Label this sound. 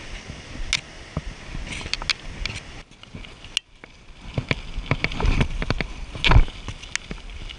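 bicycle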